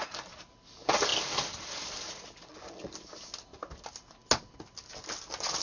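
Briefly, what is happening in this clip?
Packaging of a 2022 Bowman Inception baseball card box being torn open and crinkled by hand, with cards being handled: irregular ripping, rustling and sharp clicks.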